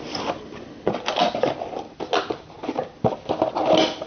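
Cardboard packaging of an RCA interconnect cable being handled and opened: irregular rustling and scraping, with louder scrapes about one and a half seconds in, around two and a half seconds, and near the end as the inner cardboard sleeve slides out of the box.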